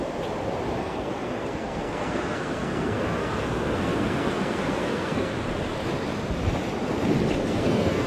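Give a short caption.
Sea waves breaking and washing over shore rocks, a steady surf that swells and eases as the waves come in.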